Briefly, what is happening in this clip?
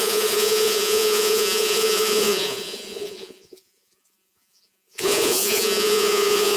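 Electric kitchen blender motor running at full speed, churning mango, condensed milk and yogurt into a puree.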